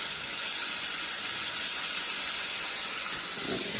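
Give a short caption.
Bathroom sink faucet running steadily into the basin while a child washes her hands under the stream.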